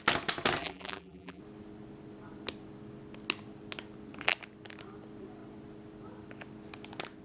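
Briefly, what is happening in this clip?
Clear plastic cellophane sleeve around a roll of washi tape crinkling as it is handled.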